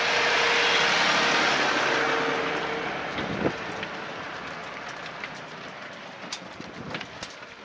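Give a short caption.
Farm tractor pulling a train of wooden fruit-bin trailers passes close by.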